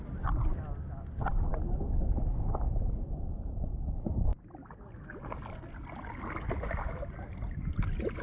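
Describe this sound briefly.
An action camera held underwater.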